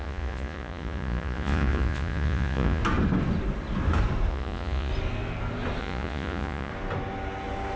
Berlin: Vermessungspunkt Friedelstraße / Maybachufer - Klangvermessung Kreuzkölln ::: 29.05.2012 ::: 13:09
Berlin, Germany, 29 May 2012, 13:09